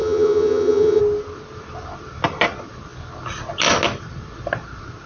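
A few sharp clicks and taps as tweezers and a metal watch-movement holder are handled on the bench: a pair about two and a half seconds in, the loudest double click about four seconds in, and a faint tap after. Before them, a steady high hum lasts about a second and a half.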